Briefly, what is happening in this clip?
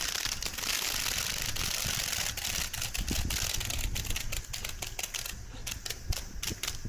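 Bear cicada gripped by a praying mantis, buzzing as it struggles.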